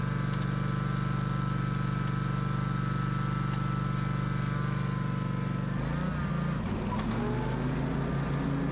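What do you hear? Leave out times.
Stand-on zero-turn lawn mower's engine running steadily.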